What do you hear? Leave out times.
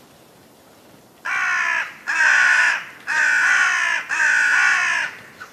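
Carrion crow calling.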